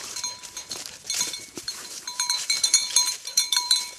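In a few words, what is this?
dog bell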